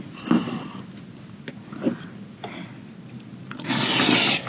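A rotary cutter's round blade rolling through cotton fabric along the edge of an acrylic ruler on a cutting mat: one brief rasping cut near the end, after a soft knock about half a second in.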